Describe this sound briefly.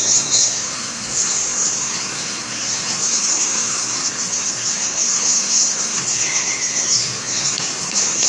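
Forest ambience of birds: high-pitched rapid trills in repeated short bouts.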